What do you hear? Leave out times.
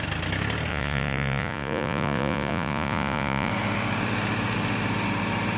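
Diesel tractor engines running.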